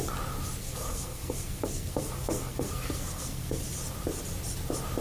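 Dry-erase marker writing on a whiteboard: a quick string of short taps and strokes as capital letters are drawn, several of them with a thin squeak.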